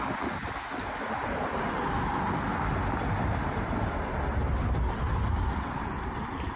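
Steady rumble and rushing noise of a moving Amtrak train, with wind gusting on the microphone.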